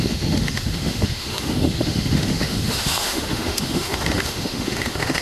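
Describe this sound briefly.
Wind buffeting an action camera's microphone during a road-bike ride, a gusty rumble with tyre and road noise and scattered rattling clicks.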